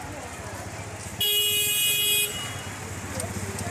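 A vehicle horn sounds once, loud and about a second long, over busy street traffic and crowd noise.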